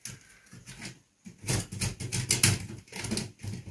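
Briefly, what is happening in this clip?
Clear plastic window vent being turned and pressed into its hole in a glass pane.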